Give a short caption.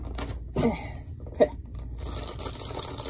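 Plastic wrapping crinkling as a small packaged item is unwrapped by hand.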